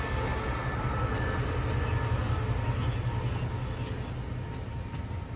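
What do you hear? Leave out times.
Express train 84, hauled by a QSY diesel-electric locomotive, pulling out of the station.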